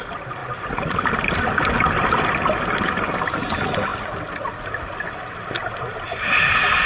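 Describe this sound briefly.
Scuba diver breathing through a regulator underwater.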